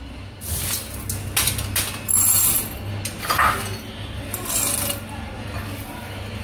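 Roasted peanuts being handled and dropped into a glass bowl: scattered small clicks and rattles, the sharpest about three and a half seconds in.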